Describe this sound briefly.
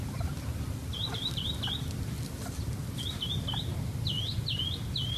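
American goldfinches singing: a run of twittering phrases, each a quick series of repeated high notes, changing pitch and pattern from phrase to phrase, over a low steady hum.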